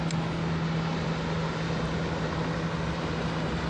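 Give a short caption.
A motor hums steadily at one unchanging low pitch over an even rush of noise.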